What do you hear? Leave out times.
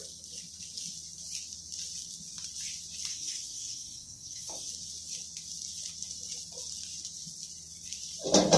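Shredded cabbage and carrot sizzling with a steady hiss in a hot wok over a gas burner while a spatula tosses them, with faint scrapes and ticks.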